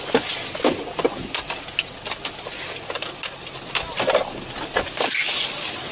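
Scattered raindrops tapping on a car's windshield, heard from inside the cabin over a faint low engine and road hum, with a short swish about five seconds in.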